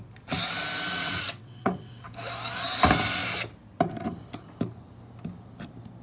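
Cordless drill boring into a wooden board with a thin bit, in two short runs of about a second each, the second a little longer, as one of a ring of small holes is drilled to open a passage for a wire. A few light knocks and taps follow.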